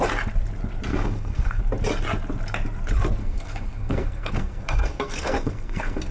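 Steel spoon stirring and scraping chilli-coated mutton pieces around a pressure cooker pot in repeated, uneven strokes, with metal scraping against the pot's sides and bottom.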